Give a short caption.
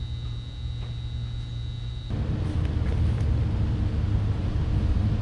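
Steady hiss with a low rumble and a faint hum: the static of a broken-up live feed.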